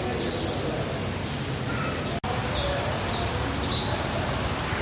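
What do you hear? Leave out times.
Many small birds chirping, giving short, high, repeated calls over a steady background hiss.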